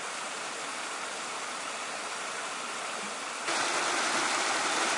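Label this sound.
running water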